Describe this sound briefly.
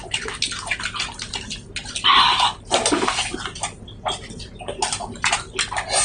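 Wet eating sounds: quick, irregular lip-smacks, slurps and chewing of fish with rice and gravy.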